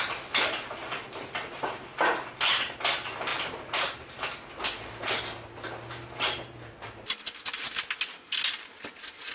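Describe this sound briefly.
Bolts being tightened into a wooden bed frame with a small hand wrench: a long run of quick, light metallic clicks and scrapes.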